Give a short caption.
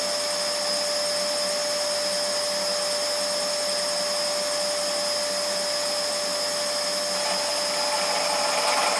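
Scheppach SD1600V scroll saw running with a steady whine, its blade sawing through 4 mm aluminium.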